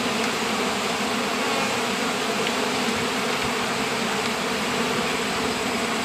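Honey bees from an opened hive buzzing: a steady, even low hum.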